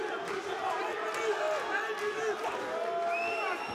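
Arena crowd shouting and cheering, many voices calling out over one another.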